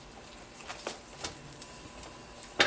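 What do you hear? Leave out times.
Butter melting on a hot griddle as a stick of it is rubbed across the surface.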